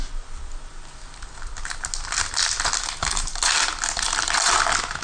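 Foil wrapper of a baseball card pack being torn open and crinkled in the hands, a dense crackle that is busiest in the second half.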